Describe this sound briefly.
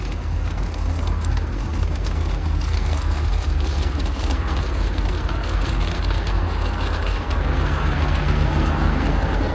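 Diesel locomotive engines running with a steady low drone that grows slightly louder.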